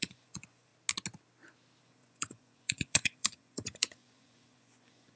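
Computer keyboard typing: faint, sharp keystrokes in two short runs, with a pause of about a second between them.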